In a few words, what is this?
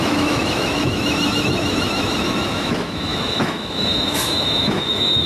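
electric train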